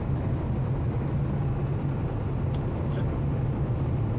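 Cabin noise of an Audi A6 diesel cruising at high speed: a steady low drone of engine, tyres and wind heard from inside the car.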